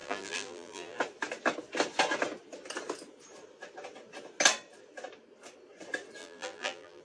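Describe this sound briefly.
Small metal electrical box and hand tools being handled: a run of irregular sharp clicks, taps and scrapes of metal on metal as the box is opened, a screwdriver is worked and pliers grip a metal bracket.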